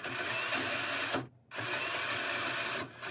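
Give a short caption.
Electric motor and gear drivetrain of a 1/8-scale Yikong YK4083 Bronco RC crawler whirring in throttle bursts, its wheels spinning freely on a stand. The bursts start and stop abruptly: several short ones first.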